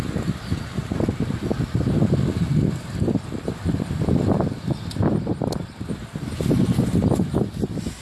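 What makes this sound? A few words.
wind noise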